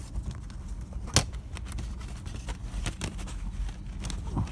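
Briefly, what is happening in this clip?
Plastic CD jewel cases being handled and moved about: scattered clicks and clacks with a few sharper knocks, over a low steady hum.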